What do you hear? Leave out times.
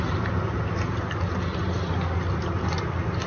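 A gloved hand squeezing and kneading sticky ground-chicken and tapioca-starch meatball dough in a plastic bowl: wet squelching and squishing with many small scattered clicks, over a steady low hum.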